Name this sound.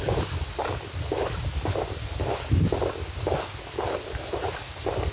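footsteps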